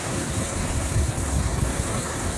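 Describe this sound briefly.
Waterfall's steady rush of falling water, heard close to the fall.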